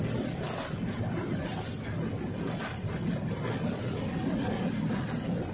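Interior running noise of a KTM-5M3 (71-605) tram under way: a steady low rumble from the DK-259G3 traction motors and the wheels on the rails, with a few sharper knocks.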